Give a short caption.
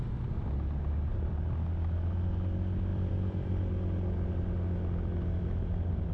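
Honda ADV160 scooter's single-cylinder engine running steadily at riding speed, its note rising and falling a little as the speed changes, over road and wind noise.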